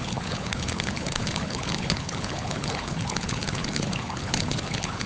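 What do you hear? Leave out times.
Wood fire crackling with frequent sharp pops over the steady rush of flowing river water.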